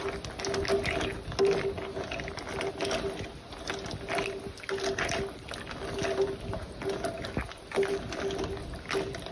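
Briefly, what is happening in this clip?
Pot of water at a rolling boil with crab legs in it, bubbles popping and crackling, with plastic tongs stirring through it. A faint pulsing hum runs underneath.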